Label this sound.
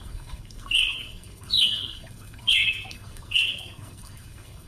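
tanager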